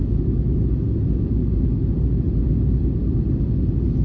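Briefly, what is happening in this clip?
Steady low rumble of engine and airflow noise inside the passenger cabin of an Airbus A320-214 with CFM56 engines, descending on approach.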